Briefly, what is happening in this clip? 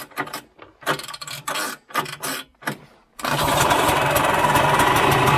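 Footsteps and handling clatter around a vintage Ski-Doo snowmobile.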